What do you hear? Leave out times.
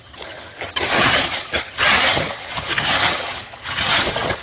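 A couple of dull thuds of a hoe digging into soil.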